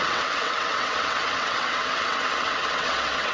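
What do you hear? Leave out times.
Birmingham TPR-1100 radial drill being operated.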